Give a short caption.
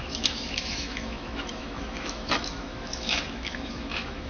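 Close-miked eating of fried chicken: irregular crunching, biting and chewing sounds, over a steady low hum.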